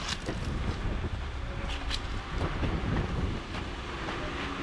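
Wind buffeting the microphone, with road traffic passing close by and the faint drone of car engines.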